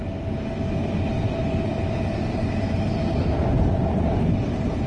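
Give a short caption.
Sydney Trains electric suburban train running at speed, heard from inside the carriage.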